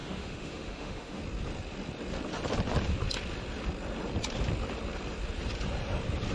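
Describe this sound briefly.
Mountain bike ride on a dirt road.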